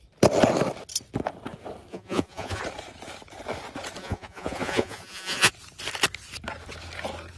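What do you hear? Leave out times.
Cardboard box handled and torn open by hand: sharp taps and knocks, cardboard flaps ripping and paper wrapping rustling.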